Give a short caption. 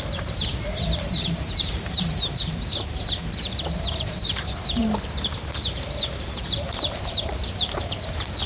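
Chickens clucking over a constant fast, high-pitched chirping.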